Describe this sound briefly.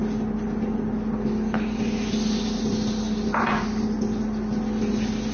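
A steady low electrical hum under a handful of short knocks from a wooden spatula striking the side of a plastic mixing bowl while thick cream filling is folded.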